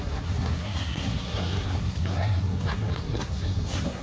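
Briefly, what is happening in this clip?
Footsteps of a person walking on brick paving, irregular sharp taps over a steady low rumble.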